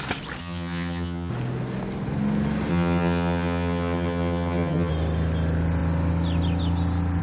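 A magnet on a rope is thrown and lands in the canal with a short splash about half a second in. From about two and a half seconds in, a nearby engine runs with a steady low drone that grows louder and then holds at an even pitch.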